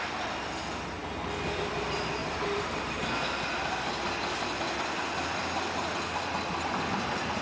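A machine engine running steadily, a continuous loud drone with no separate impacts.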